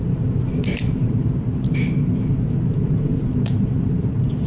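Small plastic PCR tube snap caps clicking as gloved fingers snap them open, a few sharp clicks (a double one about half a second in), over a steady low hum.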